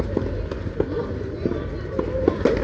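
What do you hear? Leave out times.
Tennis balls struck by rackets during doubles play on a clay court.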